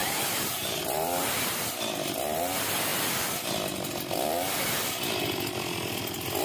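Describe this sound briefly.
Stihl petrol two-stroke chainsaw running off the wood with no load.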